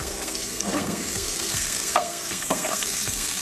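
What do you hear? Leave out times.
Fried chicken pieces sizzling in hot oil in an aluminium frying pan, with a steel ladle stirring and scraping against the pan several times.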